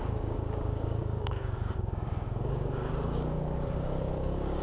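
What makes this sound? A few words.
motorcycle engine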